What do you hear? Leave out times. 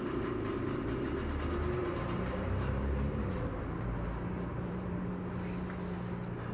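Volvo Olympian double-decker bus's diesel engine heard from inside on the upper deck: idling steadily.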